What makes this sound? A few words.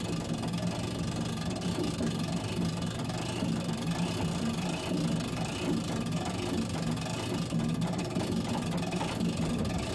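truck engine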